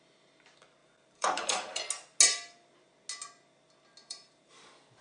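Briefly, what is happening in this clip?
Stainless-steel saucepan clanking as it is set down, and metal meat forks clinking and scraping against the pot while lifting a poached bacon joint out of the water.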